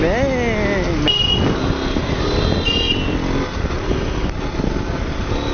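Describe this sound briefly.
KTM RC 200's single-cylinder engine running as the motorcycle is ridden through town traffic, with steady rumble and wind noise.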